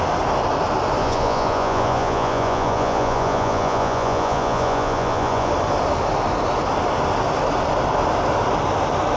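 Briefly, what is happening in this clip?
Lathe running steadily with a pen blank spinning between centers, a constant mechanical hum.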